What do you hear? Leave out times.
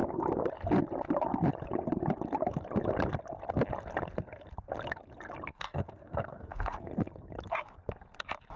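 Rainwater running in a street gutter, gurgling and splashing right against a camera microphone held in the flow, with many irregular clicks and splashes.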